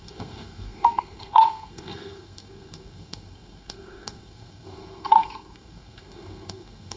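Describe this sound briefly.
A paintbrush tapped to flick white paint splashes onto a painted wooden tag.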